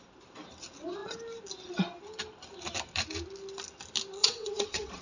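Kitchen knife cutting the leaves and stalk off a raw cauliflower on a wooden cutting board: a run of crisp cuts, cracks and knocks, the loudest just before the end. A faint wavering tone sounds under the middle of it.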